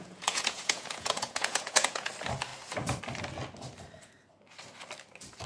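Gift-wrapping paper crinkling and rustling as a wrapped package is handled and unfolded, in a run of quick crackles that eases off for a moment past the middle.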